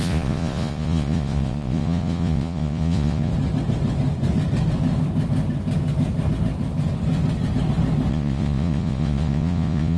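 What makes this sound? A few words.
car engine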